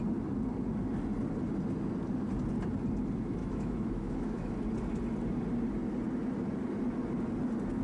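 Steady low rumble of engine and road noise inside a small vehicle's cabin while driving.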